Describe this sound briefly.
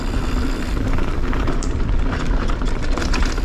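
Mountain bike rolling fast down a dirt singletrack: steady tyre noise with a low rumble and hiss, and scattered sharp clicks and rattles from the bike over the trail.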